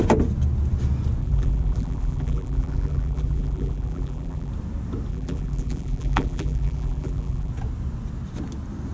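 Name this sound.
distant engine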